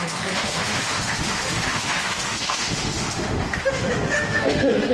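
Audience clapping and laughing, with a few voices showing through in the second half.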